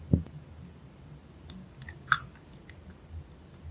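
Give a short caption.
Lock pick and tension wrench working the pin stack of a Brady lockout padlock with an Abus keyway: scattered small, sharp clicks.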